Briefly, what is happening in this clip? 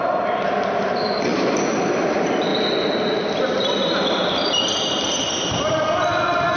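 A futsal game in an echoing sports hall: the ball bouncing and being kicked, many short shoe squeaks on the court floor, and players calling out.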